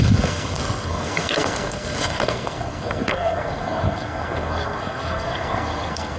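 Rustling and scraping in grass and soil as hands search the ground, with three sharp clicks in the first half, then a quieter stretch.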